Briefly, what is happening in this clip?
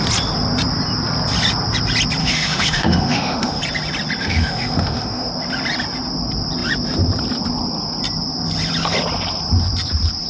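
Steady high-pitched drone of insects.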